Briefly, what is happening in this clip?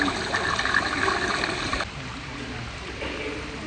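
Running water, trickling and splashing steadily.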